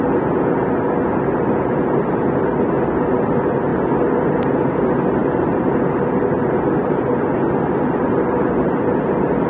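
Steady in-flight drone of an airliner cabin: engine and airflow noise, with a faint hum.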